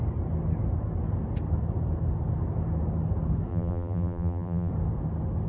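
Steady low hum and rumble of a bow-mounted electric trolling motor running, with a single light click about one and a half seconds in.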